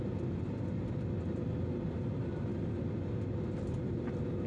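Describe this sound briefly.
Jet airliner landing, heard from inside the cabin: steady engine and airflow noise with a faint steady whine.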